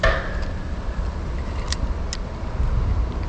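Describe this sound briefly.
Spinning reel being handled and cranked.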